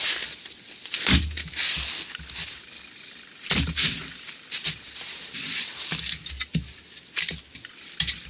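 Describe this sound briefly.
Wetterlings Bushman hatchet chopping into a dry beech log on a chopping block.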